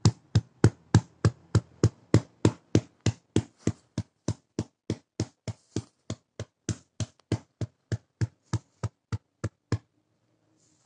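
A hand patting a dog's body in a steady rhythm, about three firm pats a second, stopping near the end: chest patting meant to ease the dog's cough.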